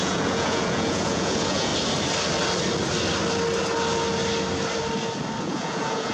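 Boeing 777-300ER's GE90-115B turbofan engines on landing approach: a loud, steady jet roar with a steady whine running through it, easing slightly near the end.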